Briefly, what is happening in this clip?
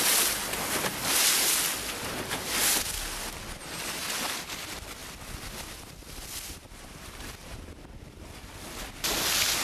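Wind buffeting the microphone over the rush of sea water past a moving boat, with a low steady engine hum underneath; the wind comes in repeated gusts.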